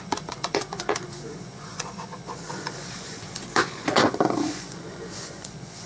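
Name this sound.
rubber stamp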